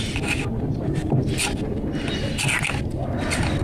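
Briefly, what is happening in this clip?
Hands kneading soft poori dough in a steel bowl: squishing and scraping of dough and fingers against the metal, with a few sharp clicks.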